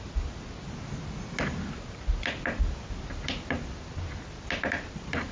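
About ten short, soft clicks of the Yamaha PSR-S670 keyboard's panel buttons being pressed, scattered and unevenly spaced, as the USB audio player's volume is stepped down.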